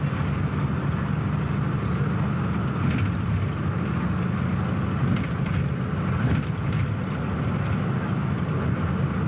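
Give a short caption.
Engine of a moving road vehicle running steadily at cruising speed, heard from on board over tyre and road noise, with a few short rattles.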